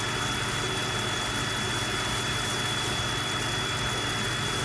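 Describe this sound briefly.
Aquarium air pump running with a steady low hum and a thin high whine over it.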